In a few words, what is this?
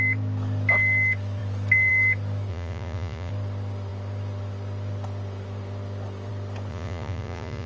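car engine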